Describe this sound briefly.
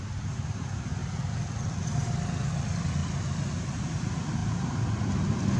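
Steady low rumble with a hiss.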